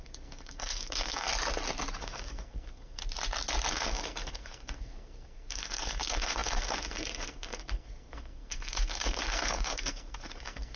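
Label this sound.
card pack wrapper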